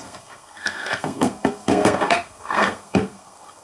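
Plastic K'nex rods and connectors of a built model clattering and knocking against each other and a wooden tabletop as the model is picked up and set upright. A run of clicks and knocks starts about a second in, is loudest around two seconds, and ends with one sharp knock a little after three seconds.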